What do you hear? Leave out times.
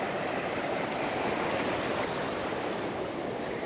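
Ocean surf breaking and washing up a sandy beach.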